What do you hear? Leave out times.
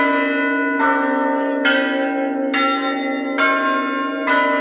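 Eastern Orthodox monastery church bells ringing.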